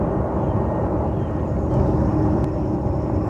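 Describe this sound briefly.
Wind buffeting the phone's microphone: a steady, uneven low rumble.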